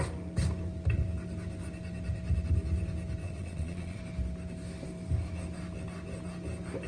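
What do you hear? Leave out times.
Pink eraser rubbing back and forth over drawing paper to erase light pencil lines, in short, irregular strokes with the paper shifting and occasional small taps on the table.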